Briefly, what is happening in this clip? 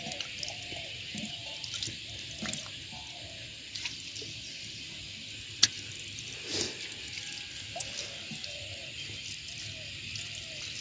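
Shallow water trickling steadily over mud.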